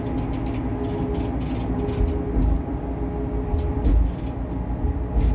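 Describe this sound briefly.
Cabin noise of a Kravtex-Kühne Credo Econell 12 low-floor diesel bus on the move: a steady low rumble of engine and road with a faint drivetrain whine. Scattered rattles and clicks come from the body and fittings.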